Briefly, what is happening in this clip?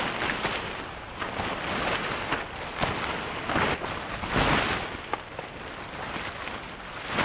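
Gusty wind in a snowstorm, buffeting the microphone with a deep rumble.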